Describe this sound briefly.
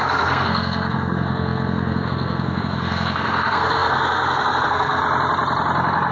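Detroit Diesel 4-71 two-stroke diesel engine idling steadily.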